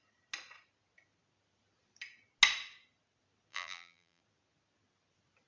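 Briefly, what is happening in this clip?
Knife blade clinking against a ceramic serving plate as a glazed loaf cake is sliced: about six short clinks.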